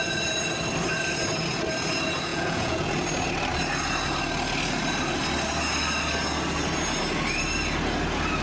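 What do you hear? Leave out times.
Passenger train running on rails, heard from inside the coach.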